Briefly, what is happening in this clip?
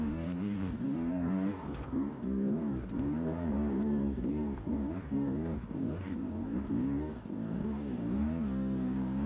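Dirt bike engine revving up and down in quick, uneven surges under throttle while climbing an off-road slope.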